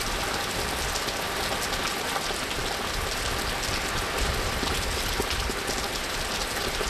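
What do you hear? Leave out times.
Steady rain falling on a wet street and pavement, a continuous even hiss.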